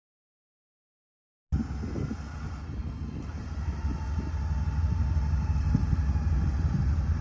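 Silence for the first couple of seconds, then the steady low rumble of vehicle engines running outdoors, with a faint higher whine through the middle.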